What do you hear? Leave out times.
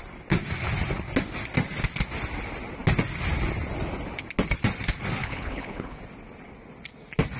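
Aerial firework shells bursting in rapid, irregular succession: many loud, sharp bangs over a continuous low rumble.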